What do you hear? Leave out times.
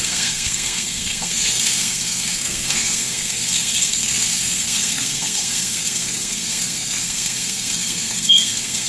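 Bacon sizzling steadily in a frying pan.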